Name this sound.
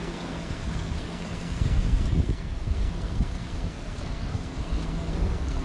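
wind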